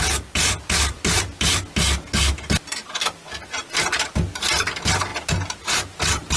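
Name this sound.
sanding block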